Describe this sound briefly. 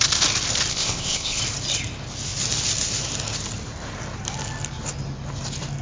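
Dry, dusty dirt clods crumbled by hand, with dust and grit pouring and pattering onto a round wire mesh sieve in a steady gritty hiss with small clicks.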